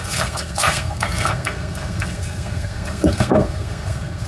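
Hands unwrapping and opening a Kinder Surprise chocolate egg: quick crinkles and clicks from the foil and the egg. Two sharp, loud clicks come about three and a half seconds in.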